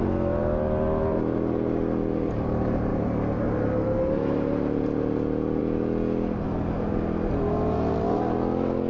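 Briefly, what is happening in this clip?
Aprilia Tuono 1000R's V-twin engine heard from on board under hard riding, with wind noise. The revs repeatedly climb and fall as it accelerates and slows through bends.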